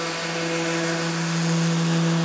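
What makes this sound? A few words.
orbital sander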